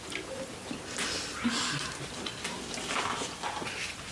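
Scattered soft clicks and cracks of snow crab leg shells being broken and picked apart by hand.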